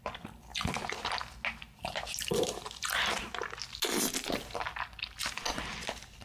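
Biting and chewing TikTok jelly fruit candies, irregular crunches and clicks with short pauses between bites.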